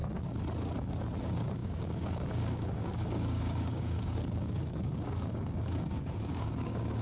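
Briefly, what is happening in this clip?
Motorbike running steadily along the road, with wind buffeting the microphone.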